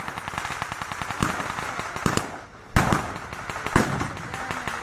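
Blank small-arms gunfire: a rapid crackle of distant shots with a few loud close shots, the loudest about three and four seconds in, after a brief lull.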